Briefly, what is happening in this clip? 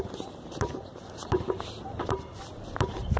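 A basketball dribbled on a concrete court.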